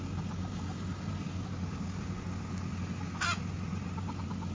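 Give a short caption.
Rice combine harvester's engine running steadily as it cuts the field, an even low drone.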